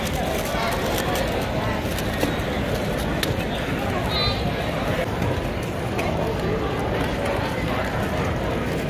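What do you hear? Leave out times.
Indistinct chatter of many people in a large hall, steady throughout, with a few sharp clicks.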